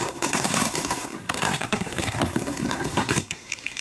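Utility knife cutting along the packing tape on a cardboard box, the tape tearing and crinkling with many small scratchy clicks, dying away about three and a half seconds in.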